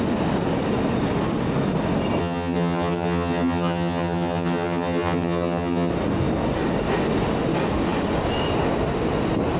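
New York City subway train in motion, heard from inside the car: a steady rumble of wheels on rail, with a few brief, faint wheel squeals and some clicks near the end.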